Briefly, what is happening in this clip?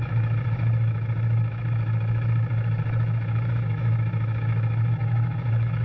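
2020 Yamaha Raptor 700R SE quad's single-cylinder four-stroke engine running at a steady pitch while being ridden.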